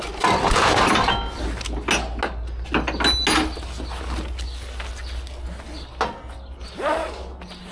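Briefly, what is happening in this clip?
Ratchet tie-down straps being worked by hand.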